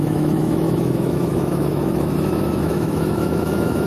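Honda Astrea Legenda underbone motorcycle's small single-cylinder four-stroke engine running steadily while the bike is ridden, with road and wind noise around it.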